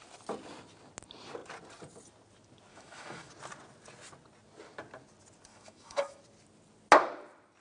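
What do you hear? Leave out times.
Plastic radiator fan shroud knocking and scraping against the radiator and surrounding parts as it is worked down into place by hand.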